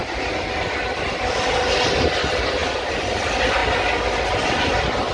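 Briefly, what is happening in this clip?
Helicopters flying over open water.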